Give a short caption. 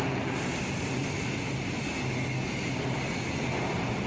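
Steady industrial machinery noise from an overhead slab-handling crane and mill plant, a continuous low hum over a broad rumble.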